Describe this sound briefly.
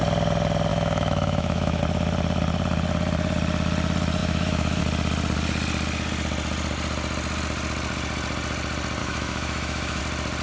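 KTM 890 Duke R's parallel-twin engine on a cold start.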